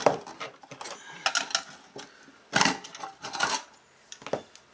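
Irregular metallic clinks and knocks from handling the metal modules and screws of an avionics navigation receiver during disassembly.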